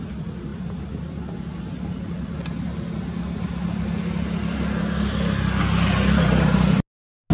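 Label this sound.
vehicle engine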